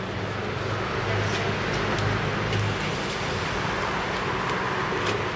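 A car engine idling under a steady rumble of vehicle noise, with a low hum in the first half.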